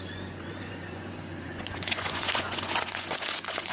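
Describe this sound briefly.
Leatherman Raptor rescue shears being handled: scattered sharp metal clicks as the folding handles are opened and moved.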